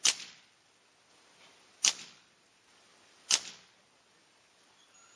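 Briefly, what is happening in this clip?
A Benjamin Marauder .25 caliber precharged pneumatic air rifle firing pellets into a paper target.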